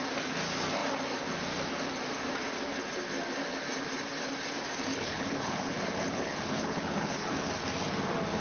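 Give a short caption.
The gas engine of a homemade band sawmill running steadily while its bandsaw blade cuts along a timber, with a steady high whine over the engine's hum.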